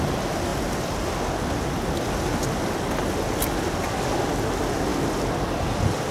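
Steady wind buffeting the microphone over a continuous wash of sea water.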